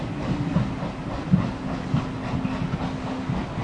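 Steam-hauled train of vintage carriages pulling away: wheels clicking and knocking irregularly over the rail joints, with steam hissing from the locomotive at its head.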